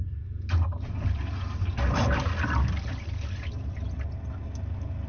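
Water rushing and gurgling through a drain pipe as it is being cleared, after a couple of knocks, loudest in a surge about two seconds in and then dying down. A steady low hum runs underneath.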